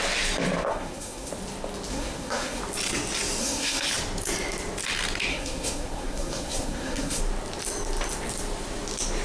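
Hands scooping a soft vegan sausage-and-mushroom filling from a plastic mixing bowl in the first second, then pressing and moulding it onto puff pastry, with soft squishing and scattered light taps and rustles.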